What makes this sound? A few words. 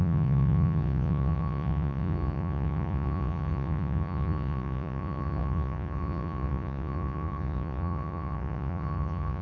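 reversing alarm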